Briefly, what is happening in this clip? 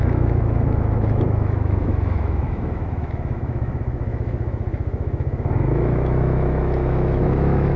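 Yamaha N-Max scooter's single-cylinder engine running under way, with road and wind noise.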